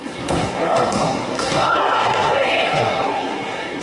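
Running footsteps in sneakers on a stage floor: several thuds in the first two seconds. A voice sounds about two seconds in.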